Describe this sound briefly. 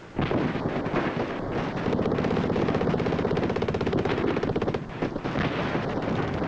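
Battle sounds: gunfire and blasts.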